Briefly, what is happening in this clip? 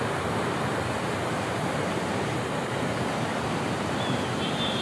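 Steady rushing outdoor noise.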